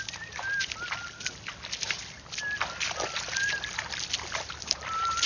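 Footsteps splashing through ankle-deep seawater at the shoreline, getting louder toward the end as the walker comes closer. A bird gives short, repeated whistled calls throughout.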